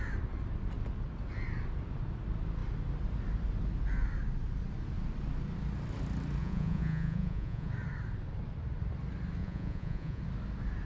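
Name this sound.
crow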